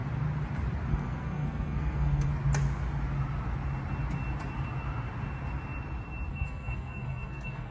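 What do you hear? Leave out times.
Lift doors of a 1995 Express (GEC) passenger lift.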